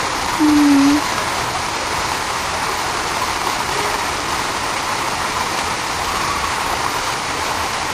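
Waterfall pouring into a pool, a steady rush of falling water. About half a second in, a brief low tone sounds for about half a second.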